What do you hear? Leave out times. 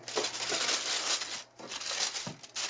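Shoebox tissue paper crinkling as hands fold it over a pair of sneakers and press it down, in about three bursts of rustling.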